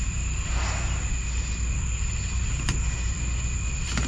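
Steady high trilling of crickets, with a low hum underneath. A few light clicks from the fillet knife working through the fish come about three seconds in and again near the end.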